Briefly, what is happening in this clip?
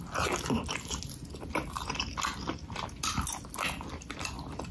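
Close-miked eating: biting meat off a braised beef rib bone and chewing it, with many irregular short mouth clicks.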